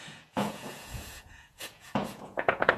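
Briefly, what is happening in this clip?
Fireworks going off outside: an irregular series of bangs and crackles.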